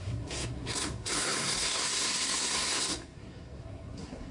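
A handheld electric power tool runs steadily for about two seconds, starting a little over a second in and cutting off sharply. A few light knocks of wood come just before it.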